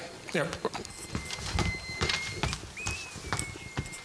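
Footsteps on a hard floor: irregular knocks a few times a second. A faint, steady high-pitched tone starts about a second in.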